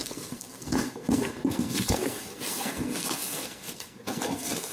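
Cardboard shipping box being opened by hand: two sharp knocks about a second in, then scraping and rustling of the cardboard flaps and packing.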